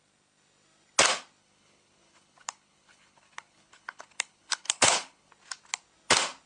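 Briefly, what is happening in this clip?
Sharp mechanical clicks and snaps from a Tanio Koba VP70 airsoft pistol worked by hand, its trigger being pulled.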